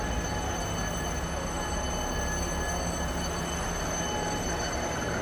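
Electric fire alarm bell ringing continuously, a steady high metallic ring, over a low engine rumble.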